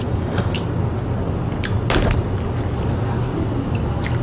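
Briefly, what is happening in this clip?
Metal chopsticks clicking against each other and the dish while picking at flaky fish: a few sharp clicks.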